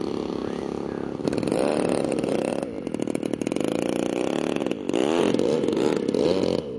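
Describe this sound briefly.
Zenoah G-38 two-stroke gasoline engine of a quarter-scale radio-control biplane, revved up and down repeatedly.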